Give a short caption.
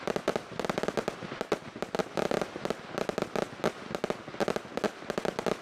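A daytime firework barrage: a rapid, dense string of small aerial bangs and cracks.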